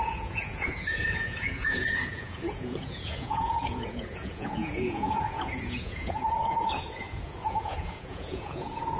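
A bird calling with short, level whistled notes, repeated every second or so, over a faint outdoor background hiss. Two higher notes come about one and two seconds in.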